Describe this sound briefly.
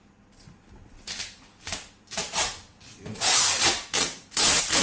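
A taped cardboard shipping box being opened: packing tape and cardboard ripped in a series of short tearing strips.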